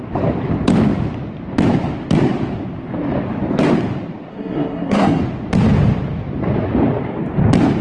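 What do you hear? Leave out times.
Aerial fireworks going off in a rapid barrage.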